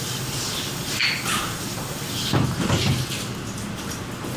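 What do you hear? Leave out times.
Kitchen clatter: scattered light clinks and knocks of utensils and dishes.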